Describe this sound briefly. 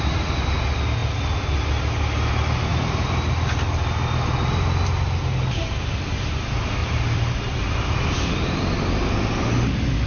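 Engine of a vehicle running steadily at low speed through town traffic, a continuous low rumble with road and traffic noise around it.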